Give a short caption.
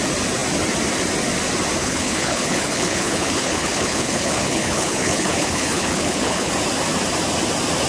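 Mountain stream rushing and splashing over boulders in small whitewater cascades, a steady unbroken rush of water.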